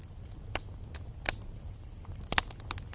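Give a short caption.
Wood campfire crackling, with frequent irregular sharp pops over a steady low rumble.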